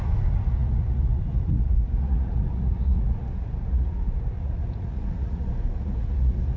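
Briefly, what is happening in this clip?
Inside the cabin of a Toyota Vellfire with the 3.5-litre V6, driving along: a steady low rumble of engine and road noise.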